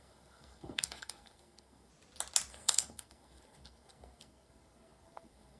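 Slime being stretched and pulled, giving two short runs of sticky clicks and crackles, about half a second in and again around two and a half seconds in.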